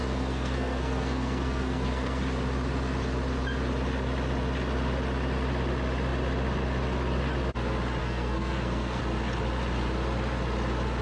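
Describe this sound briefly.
Yanmar compact tractor's diesel engine running steadily under load as it drives across a hay field pulling a rake, its note holding even.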